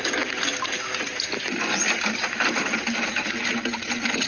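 Wire-mesh fish trap rattling as it is handled and shaken, a rapid run of small clicks and jingles.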